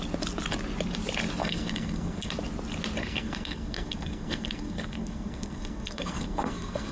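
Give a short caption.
Close-miked eating of fresh strawberries.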